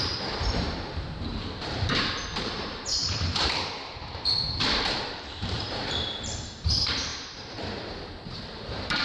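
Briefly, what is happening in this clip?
A squash rally.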